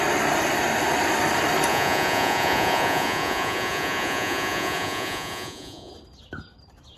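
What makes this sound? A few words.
gas torch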